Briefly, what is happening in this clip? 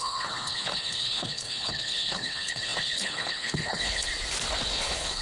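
Rainforest ambience: insects trilling steadily at two high pitches.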